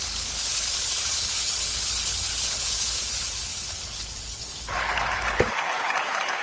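Pork spare ribs sizzling on a barbecue grill, a steady hiss. About four and a half seconds in, applause comes in over it, and about a second later the grill lid shuts with a clunk and the sizzle stops.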